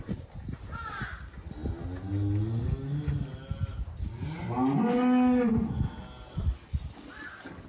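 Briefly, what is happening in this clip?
Japanese Black (Wagyu) cattle lowing beside a newborn calf.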